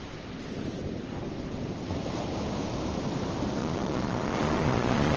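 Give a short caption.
Ocean surf.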